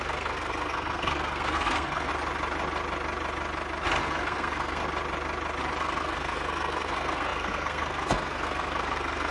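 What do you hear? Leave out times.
Tractor engine running steadily.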